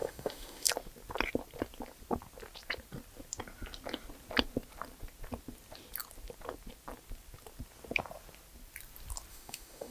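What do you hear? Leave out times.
Close-miked eating sounds: chewing and wet mouth sounds as soufflé pudding is eaten by the spoonful, with irregular sharp clicks of a metal spoon scraping and tapping the small dessert cup.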